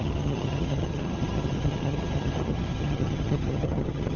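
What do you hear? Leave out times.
UH-60 Black Hawk helicopter in steady flight, heard from inside the cabin: a constant din of rotor and twin-turboshaft engine noise with several high, steady whining tones on top.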